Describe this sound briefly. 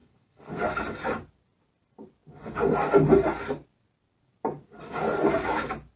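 Small hand plane shaving the edge of a plywood centerboard.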